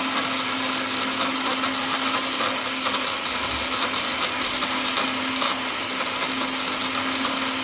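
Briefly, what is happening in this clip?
Kenwood countertop blender running steadily at full speed, puréeing a wet mix of onions, pepper, crayfish and water.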